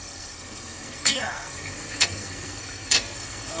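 Three sharp metallic bangs about a second apart, the first ringing briefly, as the jammed tailgate latch of a coal tipper truck is struck to force it open. The truck's diesel engine idles steadily underneath.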